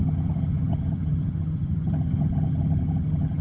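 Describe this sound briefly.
Harley-Davidson Dyna Low Rider S V-twin engine pulling away and accelerating up through the gears.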